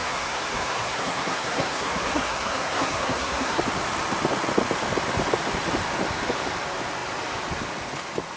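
Cabin noise of a Piper J-3 Cub's Continental A-65 four-cylinder air-cooled engine running under steady rushing airflow, with wind buffeting the microphone in low thumps. It is running with the carb heat on for the landing approach, and the noise eases a little near the end.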